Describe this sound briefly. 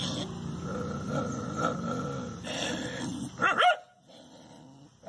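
Dogs barking at their own reflections in a mirror, taking them for another dog.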